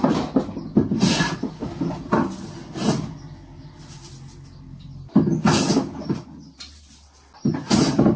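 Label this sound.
hand plane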